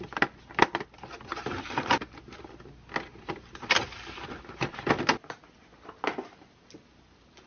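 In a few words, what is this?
packaging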